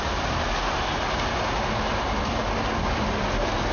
overpass in brussels